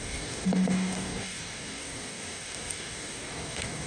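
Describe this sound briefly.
Cooking utensils and containers being handled at a pan.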